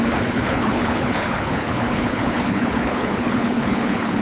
gimnazija, Maribor, Slovenia - raindrops and needles
rain from the 2nd floor of maribor's 2. gimnazija highschool building, with the mics near a row of slightly open floor-to-ceiling windows. in the background can be heard sounds coming from ignaz schick, martin tétrault, and joke lanz's turntable workshop, taking place on the other side of the building.
26 August 2012, ~14:00